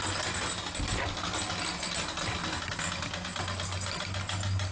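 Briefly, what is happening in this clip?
Mamod TE1A miniature steam traction engine running, its single oscillating cylinder giving a fast, even chuffing with a light metallic rattle.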